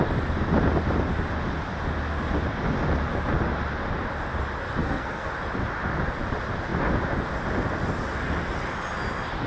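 Wind blowing across the microphone: a dense rumble that swells and eases in gusts.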